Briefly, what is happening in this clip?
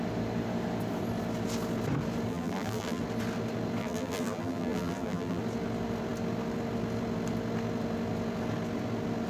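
A steady machine hum made of several low tones, like a fan or air-conditioning unit running, with scattered light clicks and knocks of parts being handled.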